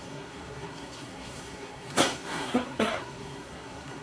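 Three short coughs in quick succession about two seconds in, over a steady low room hum.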